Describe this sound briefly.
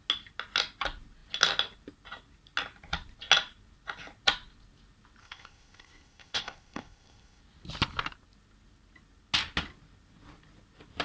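Glass marbles clicking and knocking against each other and a hard surface: irregular sharp taps.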